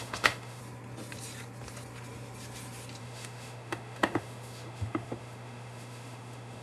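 Light handling sounds of paper and a clear acrylic stamp block on a craft mat: a few soft taps and rustles, about half a second in and again around the middle, over a steady low hum.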